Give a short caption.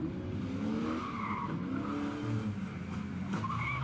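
BMW E36 320i rally car's straight-six engine driven hard, the revs rising and falling over and over as it takes a stage, with tyres squealing through the corners.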